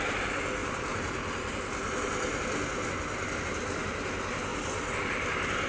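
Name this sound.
machine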